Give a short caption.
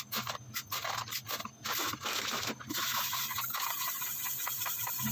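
A metal spoon scooping coarse rock salt out of a crinkling plastic bag, with quick irregular scrapes and rustles.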